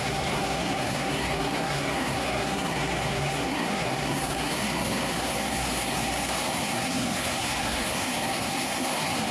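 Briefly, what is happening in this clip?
Large band sawmill running steadily as its band blade saws through a log: a constant machine hum with several held tones under a wide hiss.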